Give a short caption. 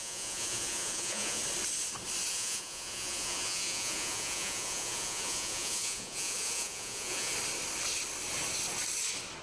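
1 kW fiber laser cutting machine cutting lettering into sheet metal, its cutting head giving a steady hiss.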